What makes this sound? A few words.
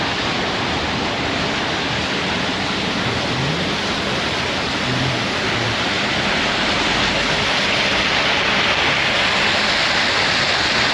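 rushing noise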